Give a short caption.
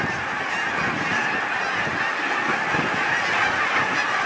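A huge flock of geese flying over, many birds honking at once in a steady, continuous din.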